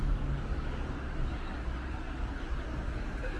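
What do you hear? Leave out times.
Street traffic noise.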